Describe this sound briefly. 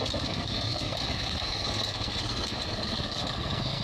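2006 Husaberg FE550e's single-cylinder four-stroke engine pulling along a rough dirt trail, its pitch rising and falling with the throttle, with frequent knocks and rattles from the bike hitting bumps.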